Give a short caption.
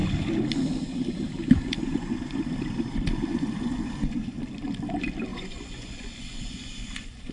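Scuba diver breathing through a regulator, heard underwater.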